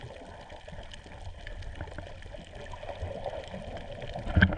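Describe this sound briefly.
Muffled water gurgling and sloshing picked up underwater through an action camera's waterproof housing, with irregular knocks and thumps as the camera is moved about.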